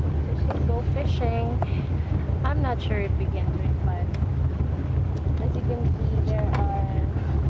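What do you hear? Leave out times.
Speedboat underway at speed: its engine runs with a steady low rumble under heavy wind buffeting on the microphone.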